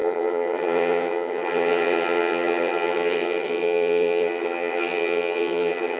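Simulated truck engine from the sound module of a LESU 1/14 8x8 RC tractor truck. It runs steadily and rises in pitch a few times as it is revved, about halfway through and again near the end. A thin high whine runs alongside it.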